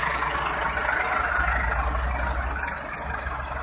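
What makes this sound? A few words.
excavator engine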